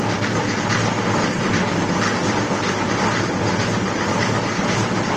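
Steady, fairly loud background noise with a low hum and faint irregular clatter; the speaker calls the surroundings noisy.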